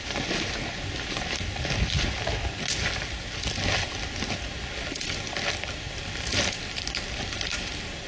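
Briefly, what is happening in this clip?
Irregular rustling crackles and a dozen or so sharp clicks over a faint steady background.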